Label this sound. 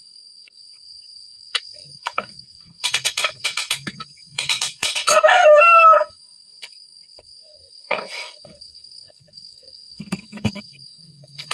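rooster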